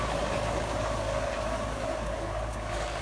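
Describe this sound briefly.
Belarus 820 tractor's four-cylinder diesel engine running steadily under load as it pulls a disc harrow through the soil. It grows slightly fainter as the tractor moves away.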